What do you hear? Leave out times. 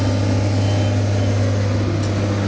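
Heavy vehicle diesel engine running steadily at a constant speed, with a few short sharp knocks scattered through.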